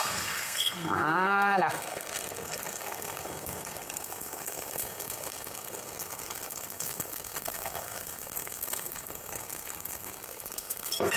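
Beaten eggs poured into hot oil in a frying pan: a sudden hiss as they hit the oil, then a steady sizzle with many small pops and crackles.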